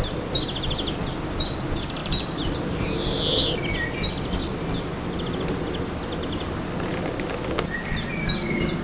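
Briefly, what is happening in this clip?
Birds singing over a steady outdoor background noise.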